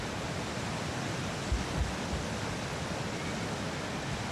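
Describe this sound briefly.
River water pouring over a dam spillway and churning into whitewater below, a steady rushing noise.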